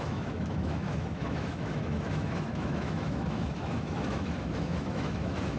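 Wooden heritage railway passenger carriage rolling along the track, heard from inside: a steady rumble of wheels on rails with faint occasional clicks.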